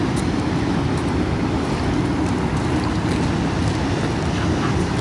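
Steady low rumbling background noise with no distinct events, holding an even level throughout.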